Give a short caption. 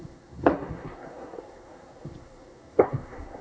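Aerial fireworks going off.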